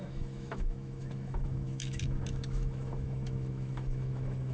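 Boat engine idling steadily, with a quick run of light metallic clicks from fishing tackle being handled about two seconds in.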